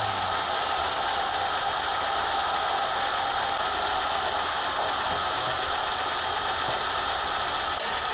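Bridgeport milling machine running steadily with a humming whine. A sharp clunk comes about eight seconds in, and the sound then drops away.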